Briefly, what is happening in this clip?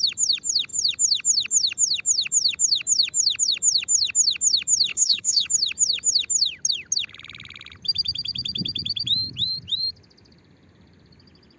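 Domestic canary singing: long runs of fast, evenly repeated falling notes, changing to other trills and a few held whistled notes.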